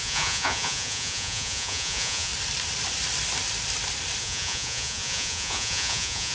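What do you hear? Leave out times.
Food sizzling steadily in a frying pan, with short clinks of a cooking utensil against the pan now and then as it is stirred.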